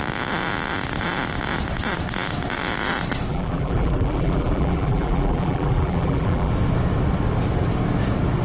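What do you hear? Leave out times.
Wire-feed welder arc laying a bead on the edge of a small steel cube.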